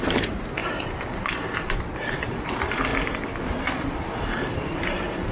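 Mountain bike rolling over a dirt singletrack: a steady low rumble of tyres and wind, with sharp rattles and knocks from the bike over bumps, two of them standing out about one and a half seconds in.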